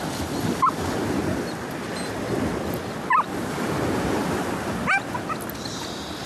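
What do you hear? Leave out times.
Gulf surf washing in and out on the beach in a steady rush.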